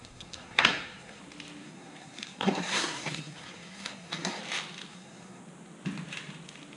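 Gloved hands working a socket wrench on a motorcycle's oil drain plug: five short scraping, clinking handling noises.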